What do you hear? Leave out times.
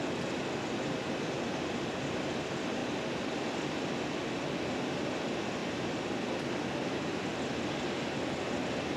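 Steady rushing outdoor noise, like wind on the microphone, with a low hum underneath; it holds level throughout with no distinct events.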